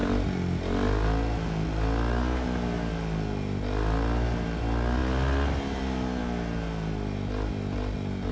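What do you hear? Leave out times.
Yamaha XMAX 250 scooter's single-cylinder four-stroke engine running through a Krace aftermarket exhaust, revved in place.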